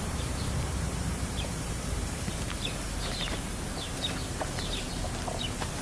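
Small birds chirping in short, scattered calls over a steady outdoor background noise.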